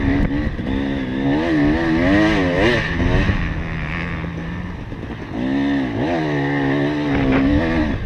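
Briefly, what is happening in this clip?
Dirt bike engine revving hard and falling back over and over as it is ridden around a motocross track, pitch climbing on each run and dropping off into the turns.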